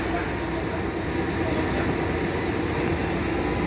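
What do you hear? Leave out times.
Metal lathe running.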